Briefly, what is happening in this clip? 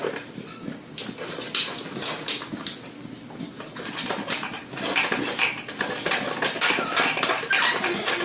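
A dog working a round plastic treat-puzzle toy, nosing and pawing at its sliding compartments: irregular plastic clicks and knocks, with sniffing at the openings.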